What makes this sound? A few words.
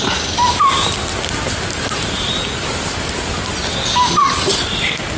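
campfire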